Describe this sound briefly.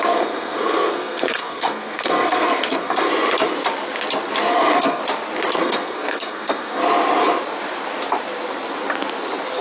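Brake bleeding at a motorcycle's front brake caliper: a run of sharp clicks mixed with soft squelching as fluid and air are worked out through the bleed nipple and tube.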